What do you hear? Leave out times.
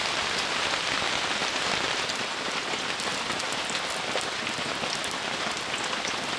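Steady heavy rain pattering on the tent.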